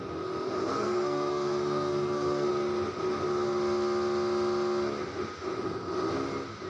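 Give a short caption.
A motor running with a steady pitch.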